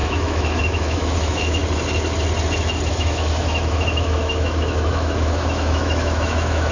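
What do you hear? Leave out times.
Tractor-powered onion seed thresher running steadily under load, the tractor engine's low drone mixed with the threshing drum and fan, and a fast high rattle going over it, as dried onion seed heads are fed through.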